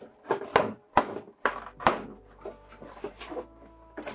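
Plastic packaging being handled as an anime figure and its base are taken out of their plastic tray: several sharp clicks and knocks, the loudest in the first two seconds, then softer handling noises.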